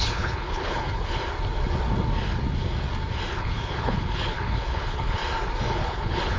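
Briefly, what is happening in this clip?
Wind rushing over the microphone of a handlebar-mounted action camera on a road bike at about 30 mph, with road and tyre noise: a steady low roar with a thin constant whine running through it.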